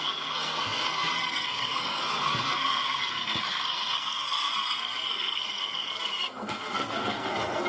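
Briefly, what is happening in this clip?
Model Class 47 diesel locomotive and its train of parcels vans running past on the track, giving a steady diesel engine drone with the rumble of wheels on the rails.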